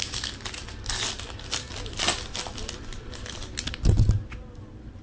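A trading-card pack wrapper crinkling and tearing as it is opened by hand, then a single low thump about four seconds in as the cards are taken out.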